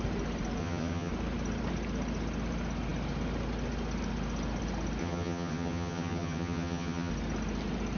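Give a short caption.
Outboard boat motor running steadily at low speed.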